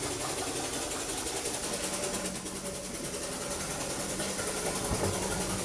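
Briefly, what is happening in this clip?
Polaris RZR Turbo side-by-side's engine running.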